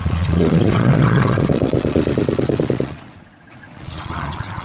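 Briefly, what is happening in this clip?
Large diesel truck engine running as the truck drives slowly past close by, its exhaust pulsing in a fast, even beat over a low hum.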